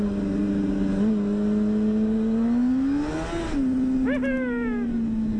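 Motorcycle engine running at steady revs, revving up about two and a half seconds in and easing back a second later. A brief high-pitched falling sound comes about four seconds in.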